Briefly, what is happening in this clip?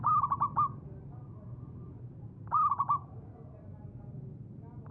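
Zebra dove (perkutut) calling.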